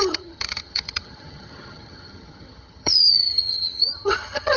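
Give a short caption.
Handheld firework tube firing shots into the air.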